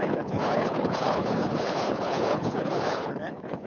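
Strong wind buffeting the camera microphone with a steady rushing roar, a man's voice partly buried beneath it.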